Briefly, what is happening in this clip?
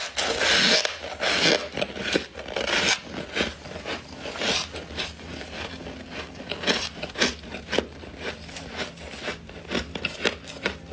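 Thick, fluffy freezer frost being scraped and crunched: a dense run of small crackling crunches.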